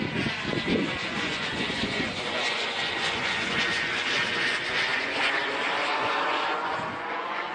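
KingTech K-80 model turbine of a radio-controlled Falcon 120 jet, a steady high whine as the plane flies past, loudest in the middle of the pass and easing off near the end.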